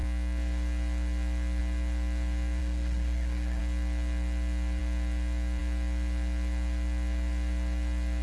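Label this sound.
mains hum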